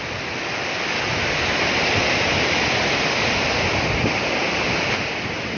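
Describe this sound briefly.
Ocean surf breaking and washing up a sandy beach: a steady rush of waves that swells gently, with wind buffeting the microphone.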